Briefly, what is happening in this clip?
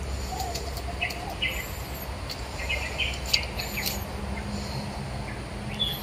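Small birds chirping: short high chirps in quick runs of several, repeating on and off, with a low rumble underneath.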